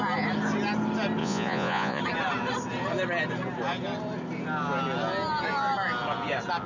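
Several people chatting at once inside a moving coach, over the low hum of the bus.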